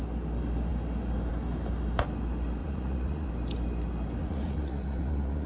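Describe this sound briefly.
Whirlpool side-by-side refrigerator running, a steady low hum picked up close at its bottom front grille.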